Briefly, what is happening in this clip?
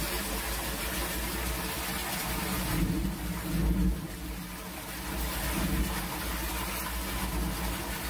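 Muddy storm water gushing steadily from a drain pipe into a plastic catch basin, splashing onto the water pooled in it.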